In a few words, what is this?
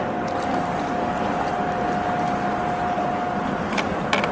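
wind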